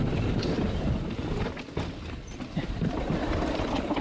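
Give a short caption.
Mountain bike ridden fast down a rough downhill trail: tyres rumbling over rock and dirt, with the bike rattling and clattering over the bumps in a steady run of knocks.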